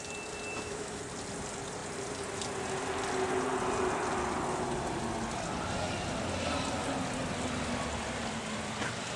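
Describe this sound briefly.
Road traffic: vehicles passing, their noise swelling and fading a few times.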